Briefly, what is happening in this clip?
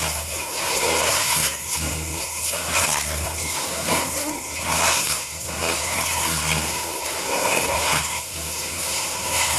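An Agile 5.5 radio-controlled helicopter flying, its motor and rotor blades giving a steady high buzzing whine.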